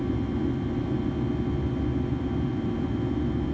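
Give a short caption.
Steady cabin noise of a Boeing 757-200 in flight, heard from a window seat over the wing: a deep, even rush of jet engine and airflow with a faint steady whine of several tones above it.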